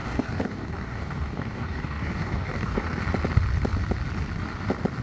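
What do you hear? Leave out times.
Fireworks going off.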